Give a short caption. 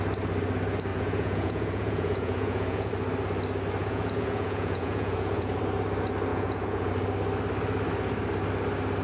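Suzuki Let's 5 scooter's 49cc fuel-injected single-cylinder four-stroke idling steadily.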